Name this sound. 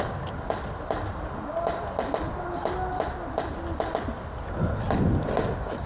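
airsoft gun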